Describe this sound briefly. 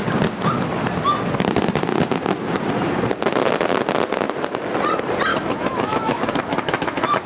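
Aerial firework shells bursting in a dense, unbroken barrage of bangs, one on top of the next.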